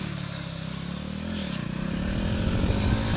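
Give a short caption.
Motorcycle engine running while riding a rough road, its pitch rising and falling with the throttle.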